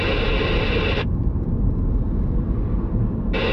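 A CB radio's speaker opening twice on a weak, noisy signal: a burst of hiss and garble about a second and a half long at the start, then a short one near the end, over steady car road noise. The reply is barely readable ('didn't really get much of that'), with interference on the channel.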